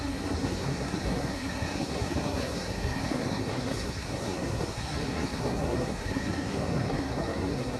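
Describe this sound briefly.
80cc bike's small engine running under way on a rough dirt track, its note drifting up and down with the throttle.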